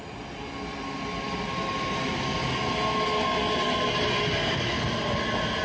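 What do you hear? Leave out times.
ScotRail Class 385 electric multiple unit running along the platform.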